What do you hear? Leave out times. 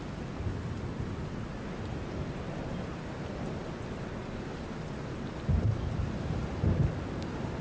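Steady rain falling.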